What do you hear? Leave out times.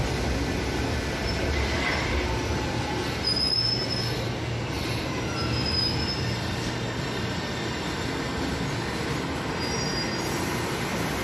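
São Paulo Metro Line 1 trains at a station platform: a train runs past with a low rumble.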